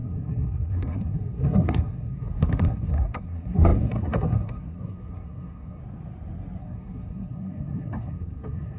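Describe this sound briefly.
A city bus heard from inside the cabin.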